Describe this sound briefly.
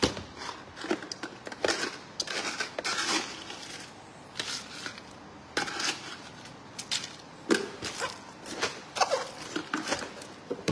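Crushed ice clinking and crunching in a stemmed glass of iced drink handled close to the microphone: an irregular string of short clicks and crunches.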